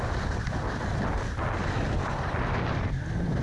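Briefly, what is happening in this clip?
Wind buffeting the microphone of a head-mounted GoPro as a ski bike runs downhill, its skis hissing and scraping over packed, tracked snow in repeated surges.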